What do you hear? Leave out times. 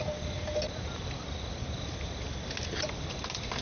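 Steady insect hum over forest background noise.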